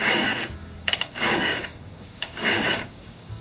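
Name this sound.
file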